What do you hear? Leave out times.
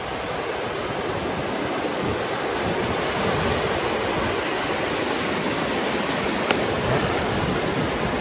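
Shallow surf washing steadily over a sandy beach, with wind buffeting the microphone at times.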